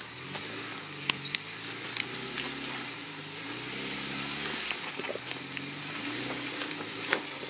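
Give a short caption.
Suzuki Samurai crawling over a rocky trail at low speed, its engine rising and falling in pitch as the throttle is worked, with scattered sharp knocks and cracks from rocks under the tyres.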